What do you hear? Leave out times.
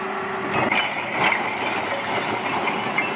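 Tractor engine running steadily to power the hydraulic tipper.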